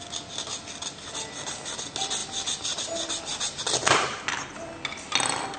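A plastic toy knife sawing back and forth through a velcro-joined toy carrot, making a rapid scratchy rasp. The hook-and-loop fastener then rips apart with a louder tear about three and a half seconds in, and a shorter rip follows a little later.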